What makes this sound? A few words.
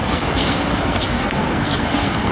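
bird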